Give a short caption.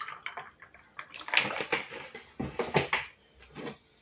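Glassware and dishes knocking and clinking on a table in a string of separate clatters, as a glass mug and a plate are set down and a drink is poured from a plastic bottle into the mug.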